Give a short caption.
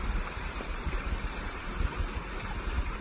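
Steady rushing of flowing water.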